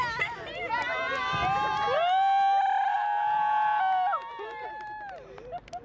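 Several young people screaming together, with wavering cries that rise into long high held shrieks. The shrieks break off about four seconds in, leaving quieter voices.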